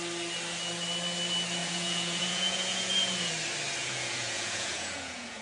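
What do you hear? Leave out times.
Electric random orbital sander starting up and sanding a black walnut board flush.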